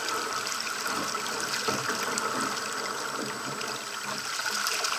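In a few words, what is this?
boat hull water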